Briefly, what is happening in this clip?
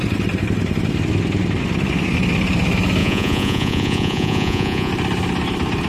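Busy street traffic heard from a bicycle moving through it.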